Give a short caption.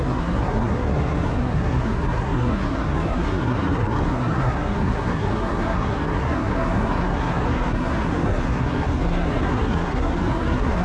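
Steady low rumble and hum of running escalators, with no distinct knocks or voices standing out.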